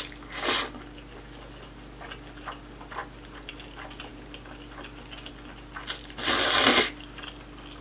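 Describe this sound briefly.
Close-miked eating of spicy cold noodles and beef brisket: a few loud slurps of noodles.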